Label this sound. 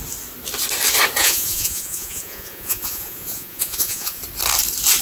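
paper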